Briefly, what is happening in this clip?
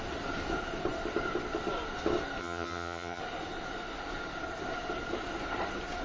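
Interior running noise of a JR East E235 series 1000 electric train between stations: a steady rumble of wheels on rail carrying a hum of several held tones, with light clicks over rail joints.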